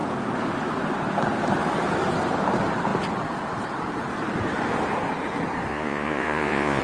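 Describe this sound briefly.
Road traffic on a bridge.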